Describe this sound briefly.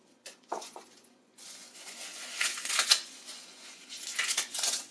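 Fresh curly kale leaves rustling and crinkling as they are handled and packed into an empty plastic blender pitcher.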